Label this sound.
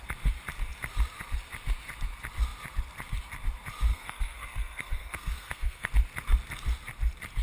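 footsteps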